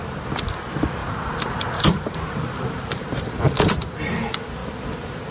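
Honey bees buzzing steadily, with sharp clicks and knocks from a small metal tool prying at wooden window trim. The two loudest knocks come about one and a half and three and a half seconds in.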